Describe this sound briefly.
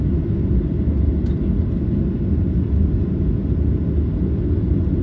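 Cabin noise inside a Boeing 737-800 with its CFM56-7B turbofan engines running: a loud, steady low rumble.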